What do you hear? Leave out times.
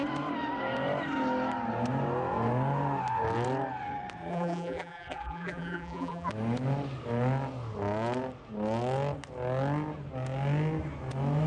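A car doing donuts.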